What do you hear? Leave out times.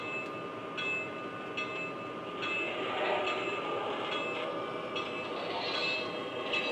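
Lionel Legacy RailSounds from an O scale Pennsylvania Railroad Trainmaster diesel model: the recorded diesel engine sound running steadily.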